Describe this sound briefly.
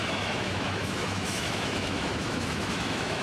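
Freight train's intermodal well cars and autorack cars rolling past, steel wheels clacking over rail joints in a steady, loud run of noise.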